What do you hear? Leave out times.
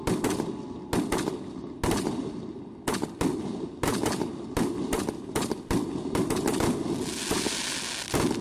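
Russkaya Pirotekhnika 'Sady Semiramidy' PC885 firework cake, a 150-shot 1.2-inch battery, firing.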